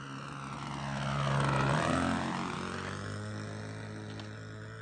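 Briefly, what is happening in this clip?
Radio-controlled model plane's OS 40-class two-stroke engine at full throttle, making a low fly-by. It grows louder as it approaches.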